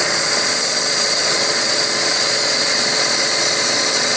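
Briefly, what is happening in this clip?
Haas TM-1 CNC milling machine cutting Delrin plastic.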